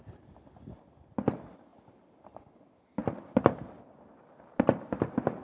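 Distant aerial fireworks bursting: a single bang about a second in, then two clusters of rapid bangs, one about halfway through and one near the end, each dying away quickly.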